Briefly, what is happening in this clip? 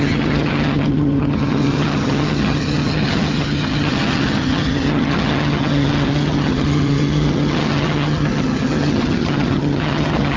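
Motorcycle engine and exhaust heard from the rider's seat.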